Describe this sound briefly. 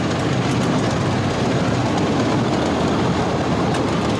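Electric ride-on miniature train running along its track, a steady rumble and clatter of the cars' wheels on the rails.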